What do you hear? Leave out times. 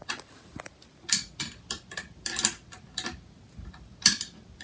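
Irregular clusters of sharp clicks and short metallic rattles from small parts and a hand tool being handled while a ceiling fan's light kit is put back together.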